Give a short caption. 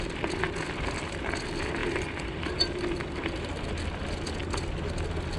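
Bicycle rolling along a gravel road.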